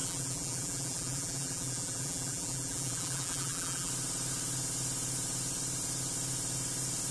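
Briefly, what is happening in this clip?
Airbrush spraying paint onto a motorcycle wheel rim: a steady, unbroken airy hiss of compressed air, with a steady low hum underneath.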